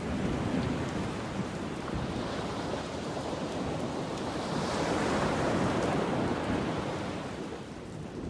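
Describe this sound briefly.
Ocean surf breaking on a beach.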